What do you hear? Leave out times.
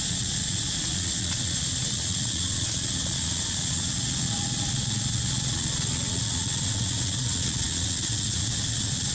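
Steady outdoor background noise: a low rumble with a constant high-pitched drone over it.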